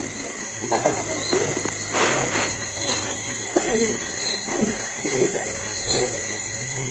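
Insects chirping in the background: a steady high-pitched trill with a faint pulse repeating about every three-quarters of a second. Soft, irregular sounds of fingers mixing rice on a plate come through faintly.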